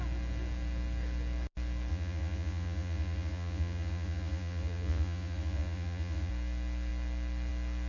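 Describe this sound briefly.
Steady electrical mains hum from the sound system.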